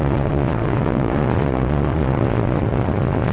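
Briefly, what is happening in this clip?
Motorcycle riding at highway speed, with heavy wind rush on the microphone over a steady engine hum.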